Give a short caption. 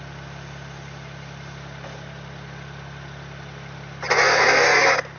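A faint low steady hum.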